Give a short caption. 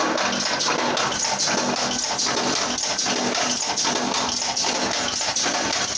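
Power press running a progressive die on metal strip: a fast, steady run of stamping strokes, knock after knock without a pause.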